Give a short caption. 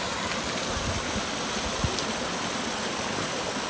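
Steady rush of water: hot-spring water pouring over rocks into a soaking pool.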